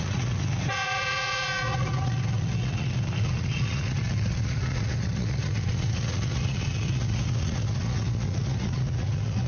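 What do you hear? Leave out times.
Diesel-electric locomotive (Pakistan Railways GEU40) running through floodwater over the tracks: a steady low engine drone under a constant rushing noise.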